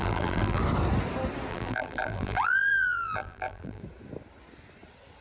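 Street traffic rumble. About one and a half seconds in comes a few short toots, then a longer high tone that jumps up and slides slowly down, and two more short toots. After that the street goes quieter.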